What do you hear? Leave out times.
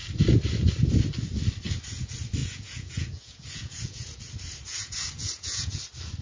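Manual knapsack sprayer at work on an orange tree, applying a fungus treatment: a quick run of rubbing, scraping strokes from the hand pump and spray.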